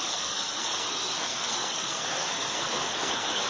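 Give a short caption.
Waterfall cascading over boulders into a rocky stream: a steady rush of falling and running water, the falls running full after recent rain.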